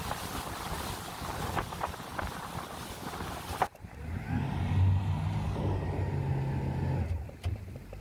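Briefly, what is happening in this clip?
Small fishing boat under way.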